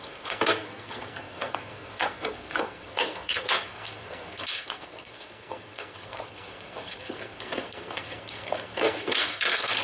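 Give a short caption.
Scattered clicks and knocks of a screwdriver working at a stuck screw in a laser printer's sheet-metal chassis.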